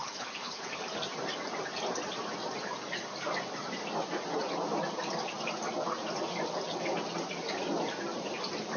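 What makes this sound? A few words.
rain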